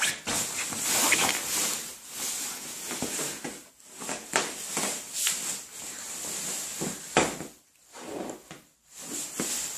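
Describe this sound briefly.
Husky puppy pawing and nosing at a padded fabric dog bed: uneven rustling and scratching of the fabric, with scattered short knocks and scuffs.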